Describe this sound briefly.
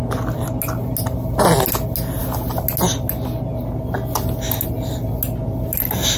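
Plastic baby rattle-teether toy clicking and clattering irregularly as a baby grips and turns it.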